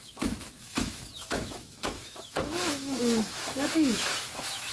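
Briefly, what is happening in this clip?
A machete chopping through bundles of leafy green fodder grass.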